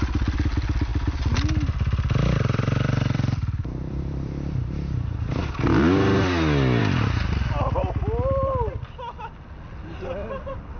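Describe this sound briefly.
Dirt bike engine running and revving as it is ridden, its pitch rising and falling with the throttle.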